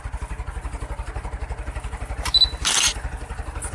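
Smartphone camera shutter sound as a selfie is taken on a Xiaomi Redmi 8A: a short click with a brief high beep about two and a half seconds in, then a loud shutter snap about half a second later. A low steady hum runs underneath.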